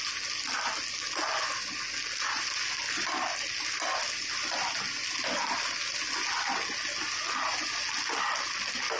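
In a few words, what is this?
frying food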